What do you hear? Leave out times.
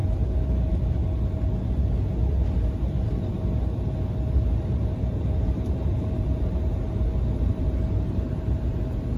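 Cabin noise of an Embraer 175 regional jet taxiing, heard from a window seat: the steady low rumble of its GE CF34-8E turbofans at taxi power.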